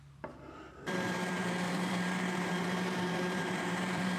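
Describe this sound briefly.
A hand chisel pares a wooden herringbone tabletop in several short scraping strokes.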